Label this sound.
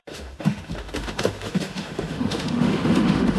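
cat wheel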